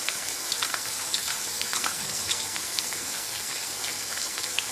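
Churros deep-frying in hot oil in a small pan: a steady sizzle with many small crackles and pops.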